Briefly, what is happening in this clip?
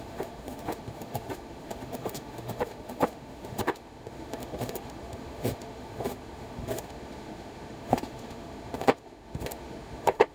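Kitchen knife chopping a raw carrot on a cutting board.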